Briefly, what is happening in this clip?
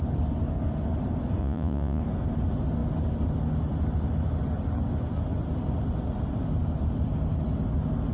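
Mercedes-Benz Tourismo coach on the move, a steady low drone of engine, driveline and tyre noise heard from inside the passenger cabin.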